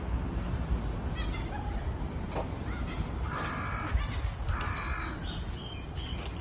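A crow cawing twice, about a second apart, a little past halfway, over a low steady rumble.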